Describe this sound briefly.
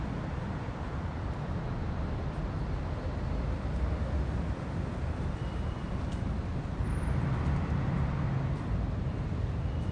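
Steady city street traffic noise.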